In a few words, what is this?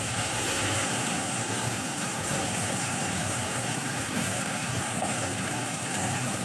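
frying food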